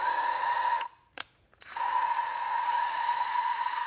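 Cordless drill spinning an engine valve against its seat in grinding compound, lapping the valve. The drill runs in two bursts with a steady whine, stopping about a second in with a short click, then starting again about two seconds in.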